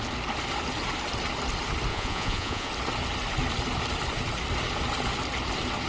Soundscapes > Nature
Irrigation Waterfall
Waterfall within an irrigation ditch recorded on my phone microphone the OnePlus 12R
splash, waterfall, water